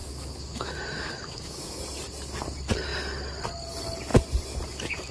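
A steady high insect drone, with a few sharp crunches and knocks in dry leaf litter from the second half onward as fallen durians are picked up off the forest floor.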